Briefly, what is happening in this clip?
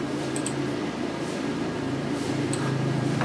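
Wireless computer mouse buttons clicking now and then, in short sharp clicks at irregular intervals, over a steady low background hum.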